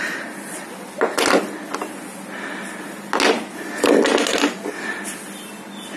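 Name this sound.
weight plates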